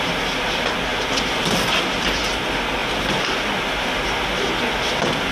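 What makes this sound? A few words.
footsteps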